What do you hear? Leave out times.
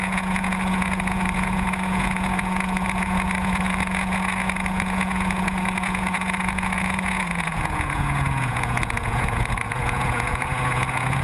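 Baby ROK go-kart's small two-stroke engine, heard on board, running hard at high revs.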